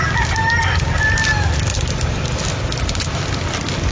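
A rooster crowing once, a single drawn-out call lasting about the first second and a half, over a steady low hum and scattered small clicks.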